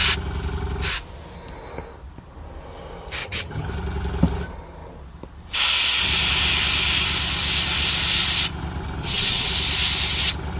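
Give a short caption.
Gravity-feed airbrush spraying paint: a few short spurts.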